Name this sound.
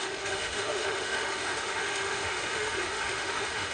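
applause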